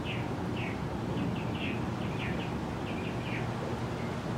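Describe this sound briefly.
Moss Heirloom Olympus ceiling fan running steadily at its highest speed, a constant motor hum under the rush of air from the blades. Small birds chirp now and then throughout.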